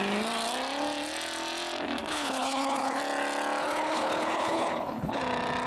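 Rally car engine revving hard as the car accelerates, its pitch climbing steadily in each gear, with upshifts about one and a half seconds in and about four and a half seconds in.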